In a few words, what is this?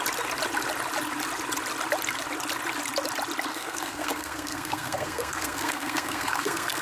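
water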